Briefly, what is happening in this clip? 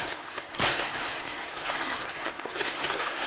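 Footsteps crunching through dry leaf litter and twigs, an irregular run of crackles.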